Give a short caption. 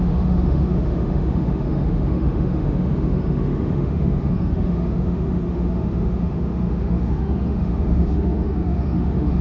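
Cabin sound of a 2005 Mercedes-Benz OH1728 coach on the move.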